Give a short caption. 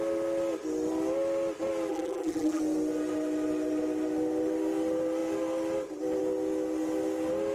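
Steam train running.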